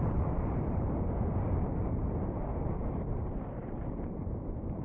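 Loud wind buffeting a bike-mounted camera's microphone, mixed with the rumble and rattle of a mountain bike riding fast down a rough dirt trail. It eases a little after about three seconds.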